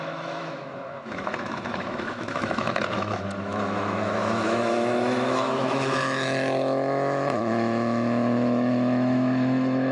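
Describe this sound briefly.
A rally car's engine at full throttle.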